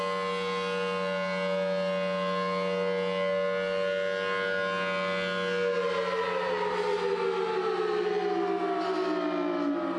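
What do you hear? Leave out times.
Pole-mounted electromechanical outdoor warning siren sounding a steady chord-like tone.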